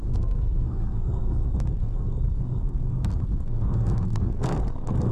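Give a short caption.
A car driving, its engine and road noise heard from inside the cabin as a steady low rumble.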